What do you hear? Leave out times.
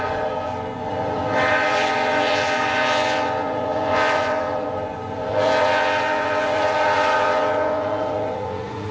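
Diesel freight locomotives approaching a grade crossing.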